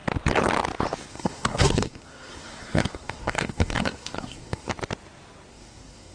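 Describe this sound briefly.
Handling noise: a run of sharp clicks, rattles and rustling as leads and small tools are moved about.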